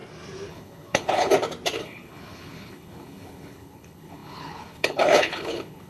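A spoon clinking and clattering against a bowl in two short bursts, about half a second in and about four and a half seconds in, while spoonfuls of spice are added to raw chicken wings.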